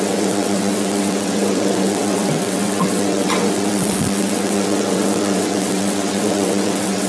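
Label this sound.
hum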